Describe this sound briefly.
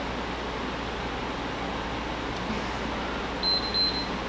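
Steady hum of room ventilation from an air conditioner and fan.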